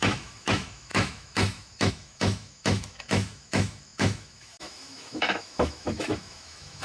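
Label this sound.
tool strikes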